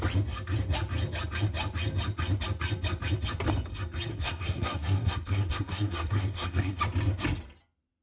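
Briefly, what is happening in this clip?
Hacksaw cutting through a steel plate clamped in a bench vise.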